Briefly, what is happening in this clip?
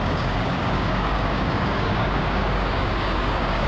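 MAN 19.343 tipper truck's six-cylinder diesel engine running steadily as the truck drives and manoeuvres slowly, with a few short air hisses from its brakes.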